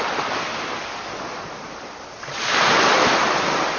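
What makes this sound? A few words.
ocean waves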